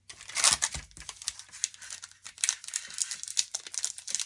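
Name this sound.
foil wrapper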